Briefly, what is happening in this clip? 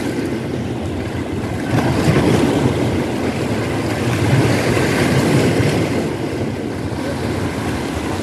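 Sea waves breaking and washing over the rocks of a jetty.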